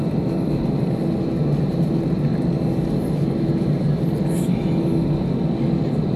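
Cabin noise inside an Airbus A319 taxiing at low engine power: a steady low rumble, with a hum that swells and fades about once a second.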